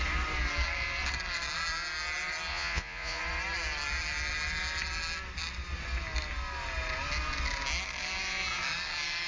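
Onboard sound of a 115cc racing motorcycle engine at high revs, its pitch rising and falling again and again through the corners, with heavy wind rumble on the microphone. A single sharp knock about three seconds in.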